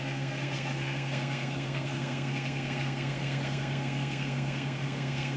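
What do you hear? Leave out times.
Yanmar SA424 compact tractor's three-cylinder diesel engine idling steadily.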